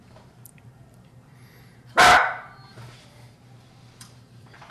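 A dog barks once, loudly and briefly, about two seconds in.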